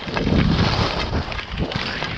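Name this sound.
wind noise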